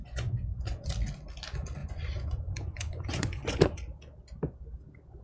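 Typing on a computer keyboard: irregular clusters of light key clicks, with one sharper click about three and a half seconds in.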